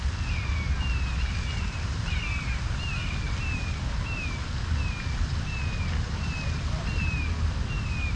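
A bird repeating short, high, downward-sliding chirps, about two a second, stopping near the end, over a steady low rumble.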